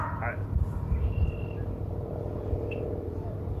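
A dog whining: a short falling whine right at the start, then a long, steady, faint whine.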